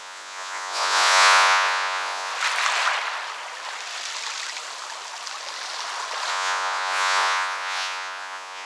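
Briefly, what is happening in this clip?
Ocean waves breaking and washing up a beach.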